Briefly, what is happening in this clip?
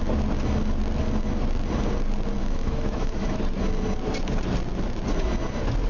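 Steady engine drone and road noise of a car being driven.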